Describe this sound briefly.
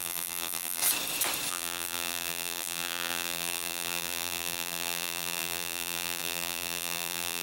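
Small sanding sponge cut from a nail sander rubbing along the seam of a plastic model kit part, smoothing the joint. Faint, scratchy sanding strokes come in two spells.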